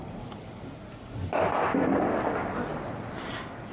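Two loud bangs of weapon fire about half a second apart, each trailing off slowly, over a steady low background.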